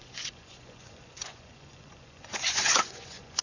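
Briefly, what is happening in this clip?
A nylon knife sheath being handled and its pouch opened: rustling, scraping and light clicks.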